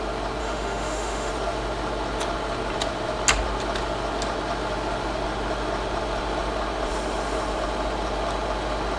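Steady hum of a slide projector's cooling fan. A sharp click about three seconds in, with a few fainter ticks around it, as the projector changes slides.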